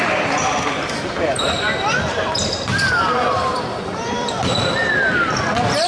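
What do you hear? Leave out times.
Live basketball game in a reverberant gym: a ball bouncing on the hardwood floor, sneakers squeaking, and indistinct shouting from players and spectators.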